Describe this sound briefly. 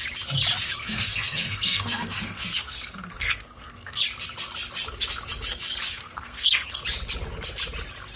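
A small flock of budgerigars chirping and chattering continuously in rapid, high calls, with water splashing and trickling as they bathe in a small running fountain.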